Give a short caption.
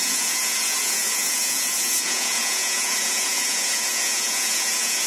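Large sawmill band saw running steadily while a log is fed through it, a high-pitched, even whine-and-hiss of blade and wood.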